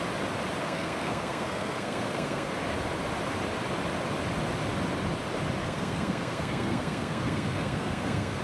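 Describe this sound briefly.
Steady rush of flowing river water, an even unbroken noise.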